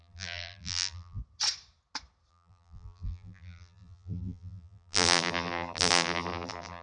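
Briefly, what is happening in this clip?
Catamount Fury II 12-gauge semi-automatic shotgun firing about five rounds in quick succession, each shot echoing away.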